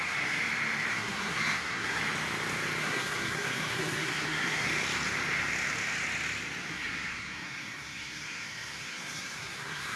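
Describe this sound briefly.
An engine passing by.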